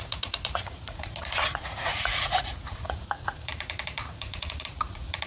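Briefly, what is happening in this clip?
Fingertips tapping, scratching and clicking on a plastic computer mouse: quick runs of dry clicks and taps, with scratchy rubbing between them.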